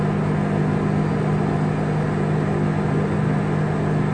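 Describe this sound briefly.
Samsung microwave oven running with a steady low hum while it cooks.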